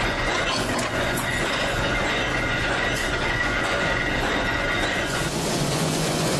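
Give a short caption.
Cutlery-factory machinery running.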